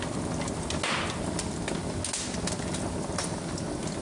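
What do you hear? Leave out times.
Wood logs burning on a fireplace grate: a steady low rush of flame with irregular sharp crackles and pops.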